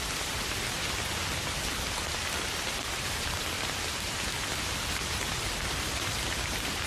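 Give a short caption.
Soft, steady rain falling on tall grass and leaves: an even hiss dotted with many small drop ticks.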